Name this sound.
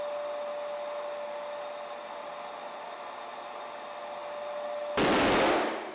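balloon pump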